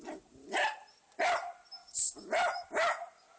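Small terrier-type dog barking at a kitten: a quick run of about five sharp barks, starting about half a second in.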